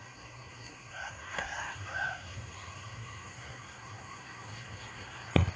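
A rooster crows faintly once, starting about a second in and lasting about a second and a half, over a quiet open-air hiss. Near the end there is a single sharp knock, the loudest sound.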